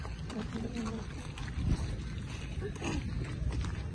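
Steady low rumble with faint, high-pitched voices of children in the background.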